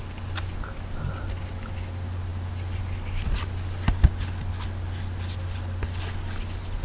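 Trading cards being handled and sorted in the hands: scattered rustles and light clicks, busiest in the second half, over a steady low hum.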